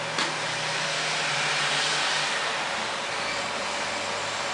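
Steady rushing background noise with a low hum underneath, swelling slightly about two seconds in.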